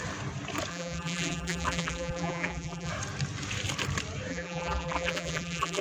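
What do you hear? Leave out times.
Wet red dirt being squeezed and crumbled by hand in water, with squelching and many small crackles as the soft chunks break apart.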